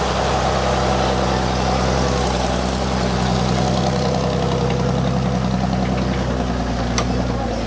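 1941 Citroën T-45 military truck's engine running steadily at low speed as the truck drives slowly past close by. Two light clicks come near the end.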